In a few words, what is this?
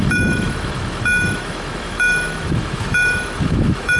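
level crossing signal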